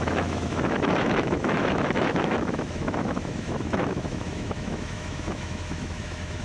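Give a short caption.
Motorcycle engines idling with a steady low hum.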